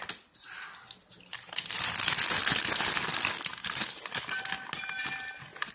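Loud crinkling and rustling close to the microphone, heaviest from about one and a half to two and a half seconds in, then dying down.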